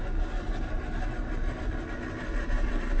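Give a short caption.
Small electric motor and gearbox of a 1/12-scale MN128 RC Jeep Rubicon crawler whining steadily as the truck drives over dirt and rocks.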